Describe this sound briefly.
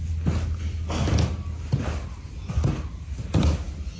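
Footsteps going down carpeted stairs.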